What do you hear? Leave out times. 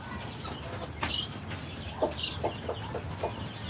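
Domestic helmeted guineafowl flapping their wings as they fly up onto and over a fence, with scattered calls and clucks of farmyard fowl.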